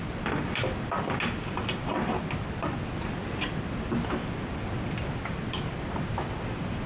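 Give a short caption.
Irregular light clicks and taps from a tag board and a hand tool knocking against a metal radio-receiver chassis as the board is eased into place.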